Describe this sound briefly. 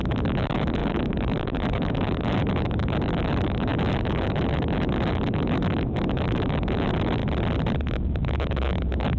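Wind buffeting the microphone of a helmet-mounted HERO camera on a moving bicycle, a loud, steady static-like rush.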